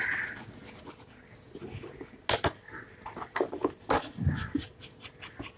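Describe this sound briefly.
Felt-tip sketch pen scratching back and forth on paper while colouring in, in three spells of quick strokes, with a few sharp clicks in between.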